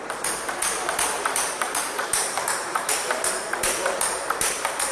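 A regular run of sharp, ringing clicks, about three a second.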